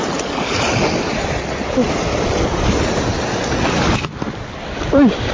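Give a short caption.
Small waves washing and breaking over the rocky shallows, with wind buffeting the microphone.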